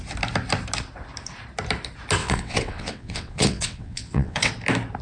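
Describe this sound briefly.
Small precision screwdriver backing out the bottom-case screws of an Asus ROG Zephyrus G14 laptop: a run of irregular small clicks and taps as the bit seats, turns and knocks against the bottom plate.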